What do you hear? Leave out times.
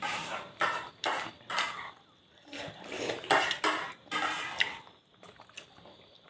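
Eating sounds: soft, irregular clicks of chewing and lip-smacking on steamed pork momos, with light knocks of fingers and food against a plate.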